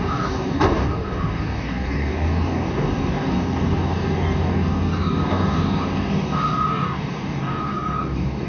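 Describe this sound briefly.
Diesel engines of a Mack LE garbage truck and a wheel loader running.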